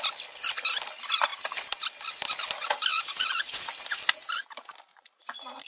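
Fast-forwarded work audio: clatter, clicks and voices sped up into rapid, high-pitched squeaky chatter, with a brief lull near the end.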